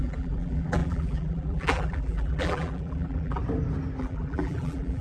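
Carded Hot Wheels blister packs and cardboard box being handled: a few short, sharp crinkles and taps, the loudest about one and a half seconds in, over a low steady hum.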